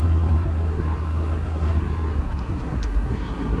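A steady low rumble with no distinct events, heard through a pause between sentences.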